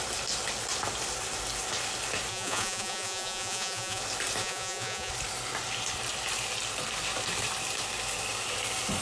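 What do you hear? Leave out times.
Marinated chicken wings sizzling as they fry in hot oil in a pan, with a steady hiss. Metal tongs click against the pan now and then as the wings are turned.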